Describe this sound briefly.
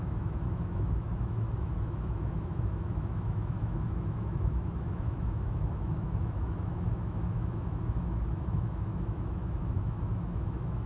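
Road and engine noise of a car at highway speed heard from inside the cabin: a steady low rumble while driving through a tunnel.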